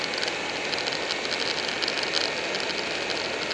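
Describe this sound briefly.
Wind rushing over a camera mounted on a moving Buell 1125R motorcycle, with the bike's 1125 cc V-twin engine running underneath.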